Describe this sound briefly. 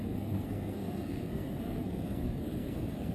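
Steady low rumble of wind on the microphone while moving across the beach, with a vehicle engine droning underneath.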